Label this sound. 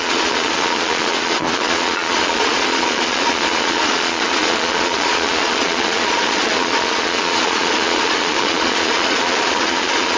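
room hum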